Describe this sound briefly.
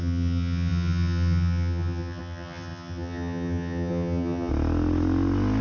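Dirt bike engine heard on board while riding a trail, its pitch repeatedly climbing under throttle and falling back.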